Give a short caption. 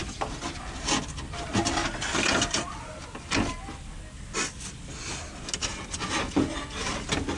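Irregular clicks, taps and light knocks from hands working on the metal and plastic lock linkage inside a BMW E36 front door cavity, with handling noise close to the microphone.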